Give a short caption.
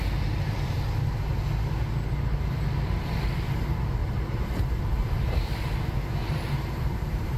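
Car driving on city streets, heard from inside the cabin: a steady low rumble of engine and road noise.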